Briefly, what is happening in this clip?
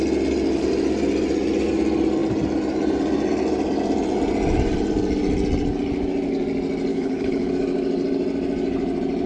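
Traxxas TRX-4 Defender scale RC crawler's electric motor and gearbox whining steadily at crawling speed.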